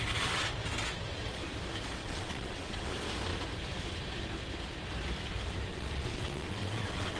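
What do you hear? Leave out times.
Freight train of tank cars rolling past close by: a steady low rumble of steel wheels on the rails.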